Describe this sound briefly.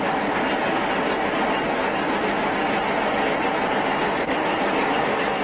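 Belt-driven overhead line shafting and flat belts running, with a steady mechanical clatter.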